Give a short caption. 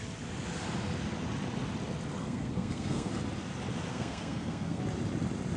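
Wind buffeting the microphone as a steady low rumble, over small waves lapping at a pebbly lakeshore.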